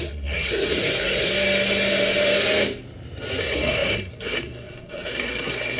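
Electric drive motor and gears of a 1/14-scale RC Scania 6x4 truck whining as it drives, the pitch rising and falling with the throttle. The long run stops about two and a half seconds in, followed by three shorter bursts of throttle.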